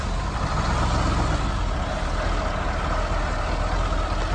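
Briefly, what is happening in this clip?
Heavy diesel machinery, a crawler bulldozer and dump trucks, running and working steadily.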